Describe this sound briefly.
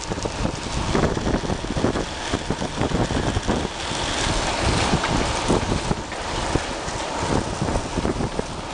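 Wind buffeting the microphone of a camera carried on a moving longboard, over the rough rumble of wheels rolling on asphalt, rising and falling in gusts.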